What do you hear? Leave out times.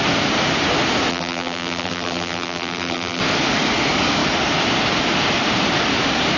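Steady, loud rush of water pouring over Brooks Falls, a broad waterfall on the Brooks River.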